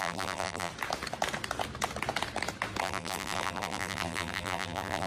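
A small crowd clapping: a dense, irregular patter of many hand claps that thins out near the end.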